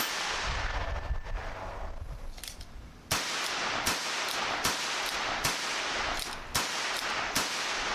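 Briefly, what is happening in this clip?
Ruger Super Wrangler .22 single-action revolver firing.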